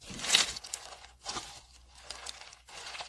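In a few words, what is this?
slime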